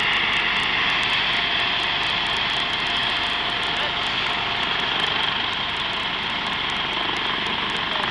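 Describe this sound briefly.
Helicopter on the ground with its turbine engines running and rotor turning.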